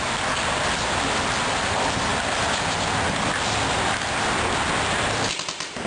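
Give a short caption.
Paintball markers firing in rapid strings during an indoor game, a dense continuous rattle of shots with voices mixed in.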